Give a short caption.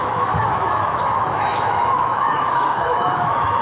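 Echoing hall ambience of many volleyball games: a steady wash of crowd chatter and voices, with a few dull thuds of volleyballs being hit and bouncing on the court.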